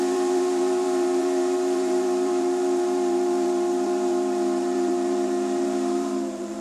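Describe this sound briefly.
A ferry's ship horn sounding one long, steady blast, a low chord of several tones held without a break.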